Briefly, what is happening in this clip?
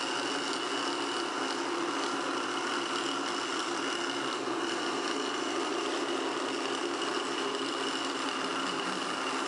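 Small electric motors of several homemade rubbish robots running together in a steady mechanical buzz.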